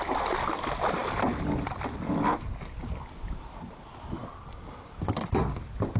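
Water splashing in a landing net as a walleye thrashes in it at the surface for a few seconds. Later comes a quick series of sharp knocks and thumps as the net and the flopping fish land on the boat floor.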